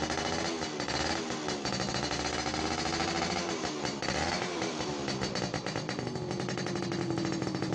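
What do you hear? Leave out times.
Yamaha F1ZR's single-cylinder two-stroke engine running through a CRN racing expansion-chamber exhaust.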